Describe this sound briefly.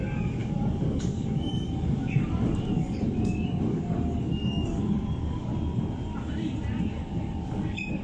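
Siemens C651 metro train running and slowing into a station, heard from inside the car: wheel-on-rail rumble with whining tones from the traction equipment. It grows steadily quieter as the train comes to a stop at the platform.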